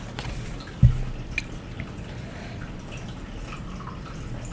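Tarot cards being handled on a table between readings: one soft thump about a second in, then a few faint light clicks.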